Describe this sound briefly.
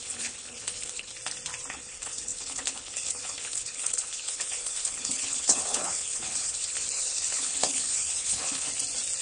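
Cumin seeds, sliced onion, green chillies and curry leaves sizzling in hot oil in a pan, a steady hiss, with occasional sharp clicks and scrapes of a steel spatula stirring in peanuts and green peas.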